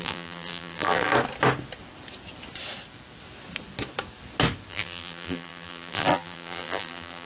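Hand rubber stamping: a stamp on a stamp block knocking and tapping against the ink pad and card, with paper handled in between. The loudest is a cluster of knocks about a second in, then single knocks about four and a half and six seconds in.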